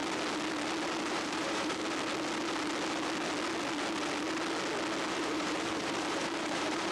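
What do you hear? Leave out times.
Wind tunnel running.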